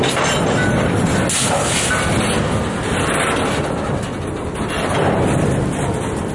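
Freight cars of a train rolling past close by: a steady rumble of steel wheels on rail, broken by loud clanks and knocks every second or two.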